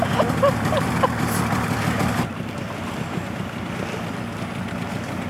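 Outboard motor of an inflatable boat running steadily, with wind on the microphone. About two and a half seconds in, the sound turns quieter and duller.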